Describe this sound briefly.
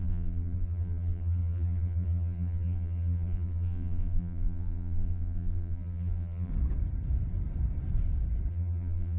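Car driving on a road: a steady low rumble of engine and tyre noise.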